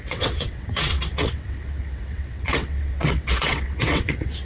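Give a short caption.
Light metallic clicks and clinks of flat aluminum wire rings being handled and slipped onto fingers: about ten faint, irregular taps.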